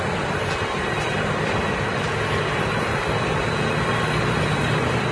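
A train moving past the station platform: a steady rumble that grows slowly louder.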